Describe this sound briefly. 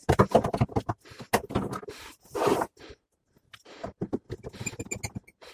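One-handed trigger bar clamps being fitted onto a pine panel and squeezed tight: irregular clicks, rattles and knocks of plastic clamp parts against wood.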